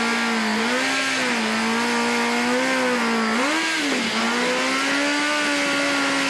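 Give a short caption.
Motorcycle engine held at high revs during a stationary burnout, the rear tyre spinning against the pavement.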